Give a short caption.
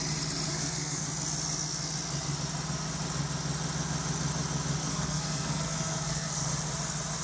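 1964 Chevrolet Impala's engine idling steadily, heard up close with the hood open.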